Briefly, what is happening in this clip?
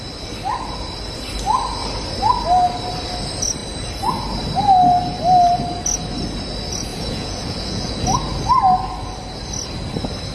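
Recorded night-time nature ambience: a steady chorus of crickets.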